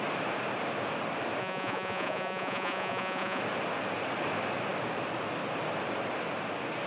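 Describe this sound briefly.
Heavy rain pouring down in strong wind: a dense, even hiss of rainfall that swells slightly in loudness now and then.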